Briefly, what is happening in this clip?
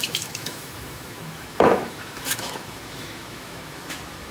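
Leftovers being emptied at a stainless-steel kitchen sink: liquid dripping and scattered light knocks of a glass and a paper noodle cup.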